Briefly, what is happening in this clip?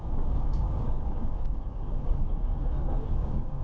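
Cab of an Alstom Citadis Dualis tram-train running at line speed: a steady, loud low rumble of wheels on rail and running gear.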